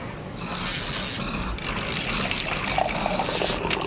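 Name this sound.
mechanism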